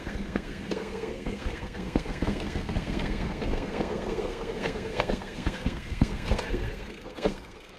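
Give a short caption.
Mountain bike riding down a steep, rough dirt trail.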